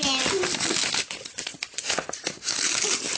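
White tissue paper crinkling and tearing as a present is unwrapped by hand, in quick rustling bursts that are loudest about two and a half seconds in.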